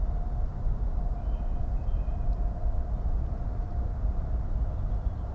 05:00 Berlin, Königsheide, Teich - pond ambience